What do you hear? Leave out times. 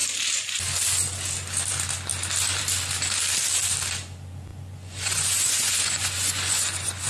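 Chains of toppling dominoes clattering.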